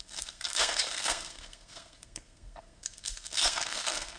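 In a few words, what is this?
card pack wrapper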